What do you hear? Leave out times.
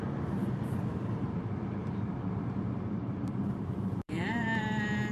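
Steady road and engine noise inside the cabin of a moving car.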